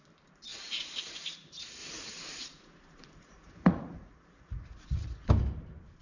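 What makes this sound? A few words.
spray can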